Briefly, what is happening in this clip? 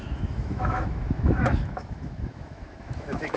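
Indistinct voice sounds in short broken bursts over a steady low background rumble.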